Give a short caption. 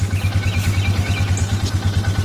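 Utility vehicle's engine idling steadily with an even, fast low pulse.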